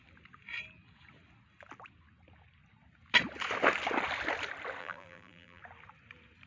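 Water splashing: a sharp knock about three and a half seconds in, then a second or so of splashing that dies away, over quieter small knocks and trickles.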